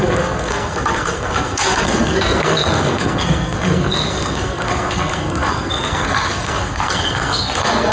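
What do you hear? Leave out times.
Table tennis rallies: the ping-pong ball clicking off paddles and table in quick back-and-forth exchanges, over a steady murmur of voices in a large hall.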